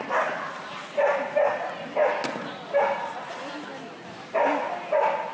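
A dog barking in short sharp bursts, about seven barks in irregular groups, with a single sharp click about two and a half seconds in.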